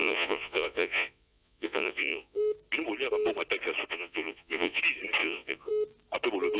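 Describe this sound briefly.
A caller speaking over a telephone line, the voice thin and narrow. Several short, steady beeping tones cut in between phrases.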